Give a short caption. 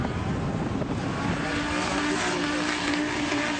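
Rally car engine running under power, heard from high above. Low wind rumble on the microphone comes first.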